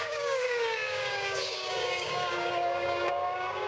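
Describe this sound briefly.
2012 Formula One cars' 2.4-litre V8 engines at high revs, several heard at once, each pitch climbing through the gears and dropping on the downshifts into corners.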